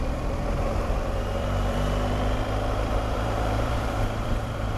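Motorcycle engine running at low town speed, with road and wind noise. The engine note eases down slightly over the first couple of seconds, then holds steady.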